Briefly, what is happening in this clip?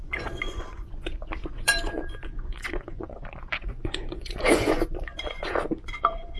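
Close-miked eating sounds: chewing of whole boiled eggs in chili oil sauce, wet mouth sounds in a run of short clicks and bursts, with a few light clinks of a spoon and chopsticks against the bowl.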